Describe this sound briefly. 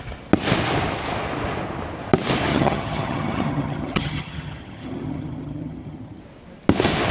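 Aerial firework shells bursting one after another: sharp bangs at uneven intervals, about twenty in all, each trailing off in a fading echo.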